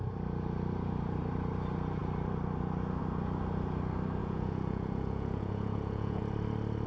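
Custom 1997 Honda GL Pro's single-cylinder four-stroke engine running while the bike is ridden at a steady pace, with road and wind noise. The engine note shifts just after the start, then holds steady.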